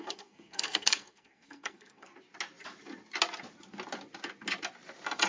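Irregular clicks, rattles and scrapes of hands working inside an opened dehumidifier around its copper evaporator coil, freeing the temperature sensor. The clicks come in clusters, the loudest at the very start and about half a second in.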